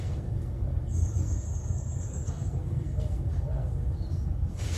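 Steady low rumble of outdoor background noise, with a thin, high-pitched chirping or squeak lasting about a second and a half, starting about a second in.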